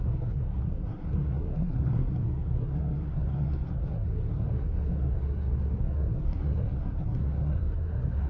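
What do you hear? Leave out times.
Semi-truck's engine and road noise heard from inside the cab while cruising on the highway: a steady low drone that holds an even level throughout.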